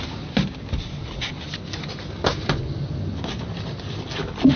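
Cardboard LP sleeves being handled and swapped: soft rustling and scattered light clicks, with a sharper knock near the end as a sleeve is set against a record case.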